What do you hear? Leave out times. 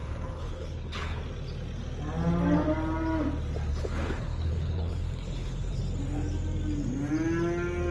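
Cattle mooing: several separate moos that rise and fall in pitch.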